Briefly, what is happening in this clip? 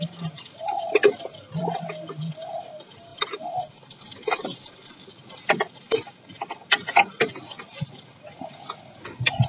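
Irregular sharp plastic clicks and handling noises of MC4 solar-panel connectors being unplugged and plugged into two-in-one-out branch connectors.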